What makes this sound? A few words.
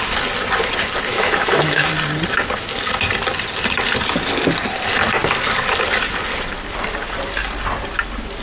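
knocks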